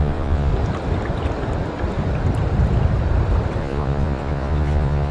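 Strong wind buffeting the microphone, a rumbling, gusting noise, over the steady rush of river water flowing past.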